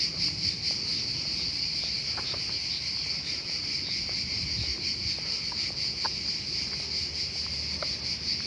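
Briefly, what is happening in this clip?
A dense chorus of cicadas: a continuous high, rapidly pulsing buzz, with a few faint clicks now and then.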